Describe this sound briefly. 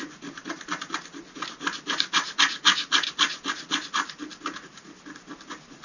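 Wooden stylus scratching the black coating off a scratch-art sheet in quick short strokes.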